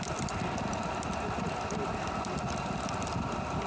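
Wood fire in a metal fire ring crackling faintly, with irregular small pops and ticks from the burning log and coals.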